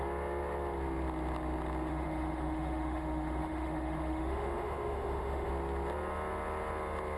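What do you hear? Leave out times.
Performance boat's engine running hard at speed, heard from onboard.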